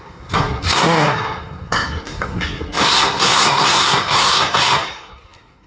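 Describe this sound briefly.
Cordless drill driving screws up through the bench frame into the wooden seat boards, in two runs.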